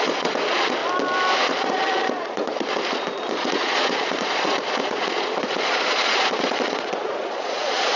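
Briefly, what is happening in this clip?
Fireworks going off.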